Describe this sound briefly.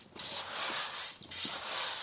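Straightedge scraping across fresh sand-and-cement render as it is screeded flat, in long rough strokes with short pauses between them.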